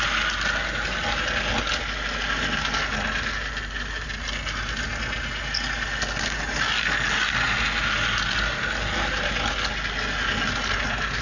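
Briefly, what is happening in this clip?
Battery-powered toy race set running: plastic gears and mechanism whirring and ratcheting steadily as the toy cars travel around the plastic track.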